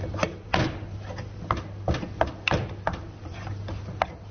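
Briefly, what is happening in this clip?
Wooden spoon stirring flour into hot water and melted butter in a ceramic-coated pan.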